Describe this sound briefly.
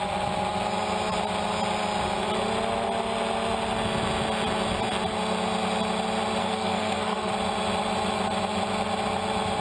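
DJI Phantom quadcopter's motors and propellers running in flight.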